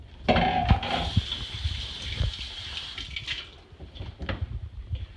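A kitchen tap runs into the sink for about three seconds, then shuts off, followed by a few faint knocks.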